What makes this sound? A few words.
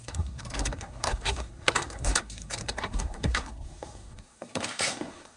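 keys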